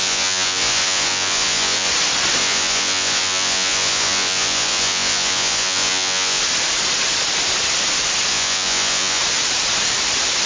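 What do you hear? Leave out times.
Loud, steady static hiss like white noise, strongest in the treble, unchanging throughout with no other sound over it.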